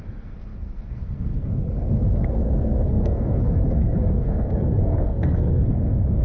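Wind buffeting the microphone of a camera on a moving bicycle: a low rumbling rush that builds over the first couple of seconds and cuts off suddenly near the end.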